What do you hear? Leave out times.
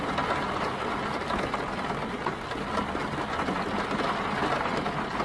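Steady rain pattering on an umbrella, over the low rumble of city traffic and idling engines.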